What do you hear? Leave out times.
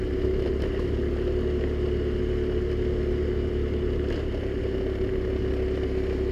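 Honda scooter's small engine running steadily under way.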